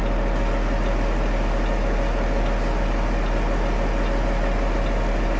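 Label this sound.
mixer truck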